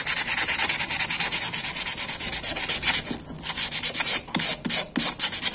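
320-grit sandpaper rubbed in rapid scratchy strokes over the translucent plastic scale of a Victorinox pocket knife, evening out the surface. The strokes break off briefly about three seconds in, then come back more spaced out.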